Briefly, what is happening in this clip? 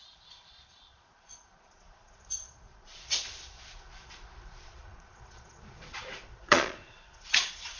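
Hand tools and metal parts clinking, knocking and clattering at irregular intervals, with a tool chest being rummaged, while a motorcycle's rear wheel is taken off.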